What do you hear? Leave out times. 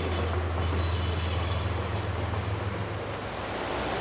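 Diesel train running on rails.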